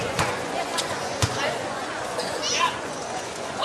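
A volleyball being struck by hand: three sharp smacks within the first second and a half, over a faint murmur of crowd voices.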